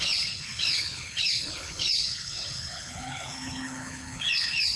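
A bird calling in a series of short, high, falling chirps, a little under two a second, then a pause of about two seconds and a quicker run of chirps near the end.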